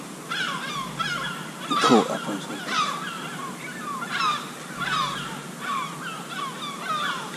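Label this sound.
bird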